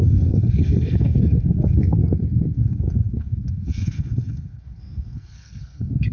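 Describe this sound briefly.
Wind buffeting the microphone in gusts.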